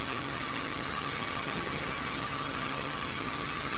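Motorcycle engine running steadily at idle with no throttle applied, the bike rolling at walking pace.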